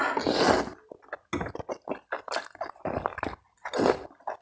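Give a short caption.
A man eating mie ayam chicken noodles close to the microphone.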